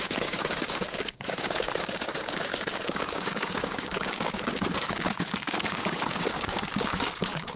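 A pint plastic bottle of thick liquid plant nutrient being shaken hard, the liquid sloshing and knocking inside in a fast continuous rattle. There is a brief pause about one and a half seconds in, and the shaking stops just before the end.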